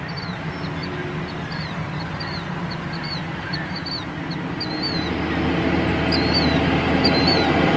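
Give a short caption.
Heavy diesel machinery running in a rail yard.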